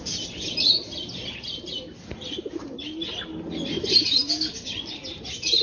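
Caged birds calling: many quick high chirps and tweets, with lower cooing calls mixed in, loudest about four seconds in.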